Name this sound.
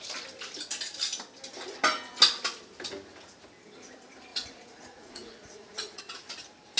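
clatter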